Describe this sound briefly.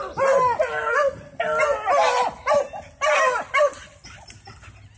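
Several dogs baying and howling together in long overlapping bursts.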